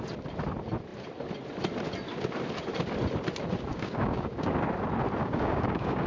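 Gale-force wind buffeting the microphone, with a loose jib flogging and cracking in sharp snaps through the first half; after that the wind noise is steady and denser.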